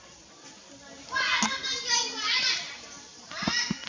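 Macaques screaming: shrill, wavering squeals in two bouts, a longer one from about a second in and a short one near the end.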